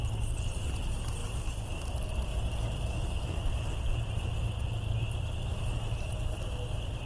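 Steady chorus of night insects, a continuous high trill, with a few faint taps as chicken wings are lifted off the grill grate.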